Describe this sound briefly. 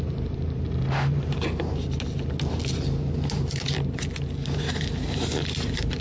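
Clear plastic salad clamshell and its bagged topping packets crinkling and crackling as they are handled, in many short, irregular crackles over a steady low hum.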